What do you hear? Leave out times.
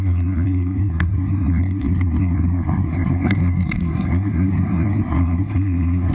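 1991 Mazda Miata's 1.6-litre four-cylinder engine with stock exhaust and intake, heard from inside the cabin under hard track driving. Its pitch shifts up and down several times with throttle and gear changes, over steady wind and road noise.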